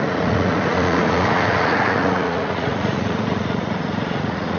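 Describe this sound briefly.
Diesel engine of a Scania tractor unit running as the truck drives along a street.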